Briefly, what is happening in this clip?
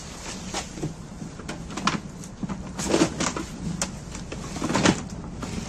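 Hands handling a small Samsung laser printer in a shopping bag: irregular plastic knocks and clicks from its casing and cover, with rustling of its plastic wrapping.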